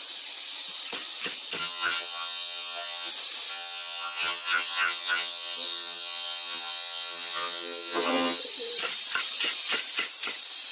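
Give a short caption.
Kitchen knife cutting pineapple on a wooden chopping board: sharp knocks of the blade striking the board, in small clusters of two to four, over a steady high hiss.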